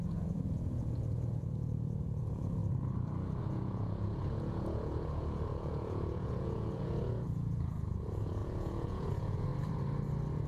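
Road traffic: motor vehicle engines running steadily, with engine tones that shift in pitch.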